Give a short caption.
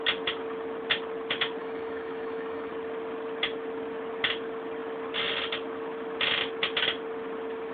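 Small plastic items and meter parts being handled on a workbench: a string of short clicks with a few brief rubbing scrapes, over a steady faint hum.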